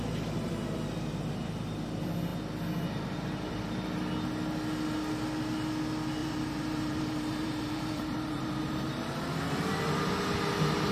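Claas Jaguar 990 Terra Trac forage harvester chopping maize, a steady heavy machine drone with a held whine, mixed with a tractor running alongside. About eight and a half seconds in, the whine rises in pitch and stays higher.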